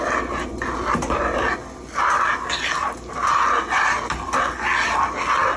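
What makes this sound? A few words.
stirring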